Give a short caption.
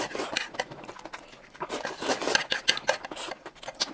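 Noodles being slurped and chewed, heard as a quick, irregular run of small wet clicks and smacks.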